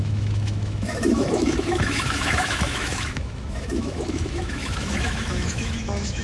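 A toilet flushing: a rush of water that is loudest from about a half to three seconds in, then carries on more quietly.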